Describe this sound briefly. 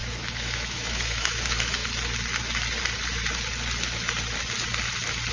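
Chicken, sliced potatoes and onions sizzling steadily in a hot pan, a fine crackling hiss.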